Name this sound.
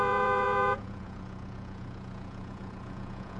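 vehicle horn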